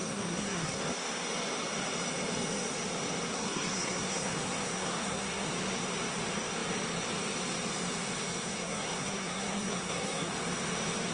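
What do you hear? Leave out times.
Jet engine running steadily: an even rush of noise with a high, steady whine on top.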